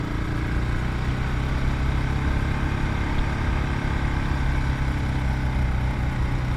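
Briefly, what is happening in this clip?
Yamaha MT-03's 660cc single-cylinder engine running while riding.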